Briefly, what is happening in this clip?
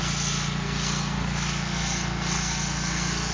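Pressure washer running steadily with a constant machine drone, its jet hissing against the underside of a pontoon tube while cleaning crud off the hull. The hiss of the spray swells and fades as the wand moves.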